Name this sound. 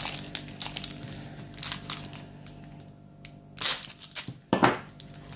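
packaging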